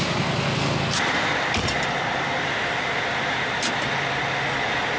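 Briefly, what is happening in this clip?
Truck engine running steadily, with three sharp metal clanks.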